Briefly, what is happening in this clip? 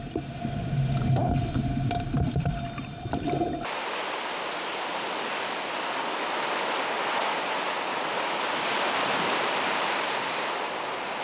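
A steady rush of breaking surf runs for most of the stretch.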